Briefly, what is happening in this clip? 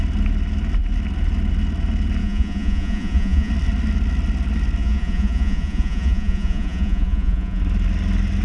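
Motorcycle engine running steadily at road speed.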